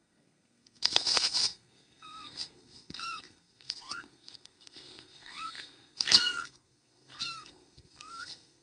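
A young kitten mewing over and over, short high-pitched cries about one a second. A loud noisy burst comes about a second in, before the cries begin.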